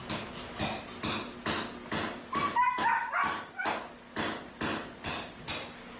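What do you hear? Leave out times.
Hammering on a building site.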